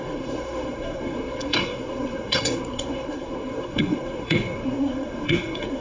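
Metal fork clinking against a plate as a slice of pizza is cut with the fork's edge: about five short, sharp clinks a second or so apart, the last two the loudest.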